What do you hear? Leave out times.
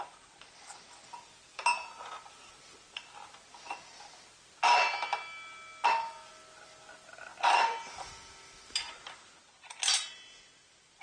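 Irregular series of sharp clinks and knocks, some ringing briefly after the strike.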